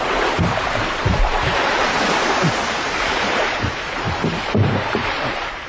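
Sea waves washing in: a steady hiss that swells and eases, with a few dull low thumps.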